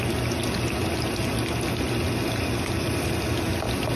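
Ground-beef patties sizzling steadily in shallow hot oil in a frying pan, with scattered small crackles and one sharper click near the end.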